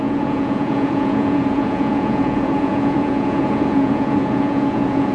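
Horizontal milling machine running steadily with its spindle at low speed, about 200 rpm: a steady hum with several held tones from the drive.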